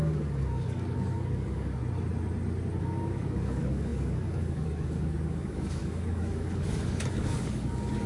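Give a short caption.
Cummins ISL9 diesel engine of a 2011 Orion VII transit bus running under way, its low drone shifting pitch in steps several times as the bus speeds up and eases off.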